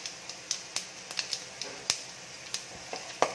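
Mustard seeds and dals popping in hot sesame oil in a stainless steel kadai: sharp, irregular pops, a few a second. Near the end a wooden spatula starts stirring them in the pan.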